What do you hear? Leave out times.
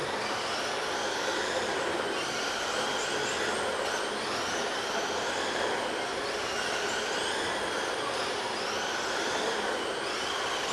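Several 1/10-scale RC trucks racing together, their motors and gears whining in overlapping high pitches that rise and fall with throttle, over a steady hiss of tyres on dirt.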